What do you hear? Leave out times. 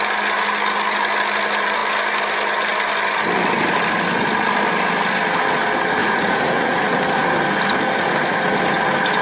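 Milling machine running an end mill through an aluminum block, a steady machine whine with many tones.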